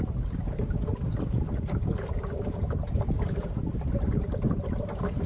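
Wind rumbling over the microphone aboard a wooden John Welsford Navigator sailing dinghy under way, with water washing along the hull.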